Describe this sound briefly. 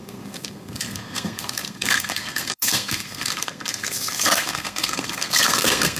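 Foil wrapper of a football trading-card pack crinkling and tearing as it is opened by hand.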